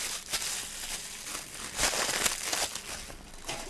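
Clear plastic packaging bag crinkling and rustling as it is handled, with irregular crackles.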